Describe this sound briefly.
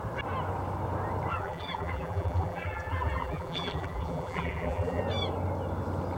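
Geese honking.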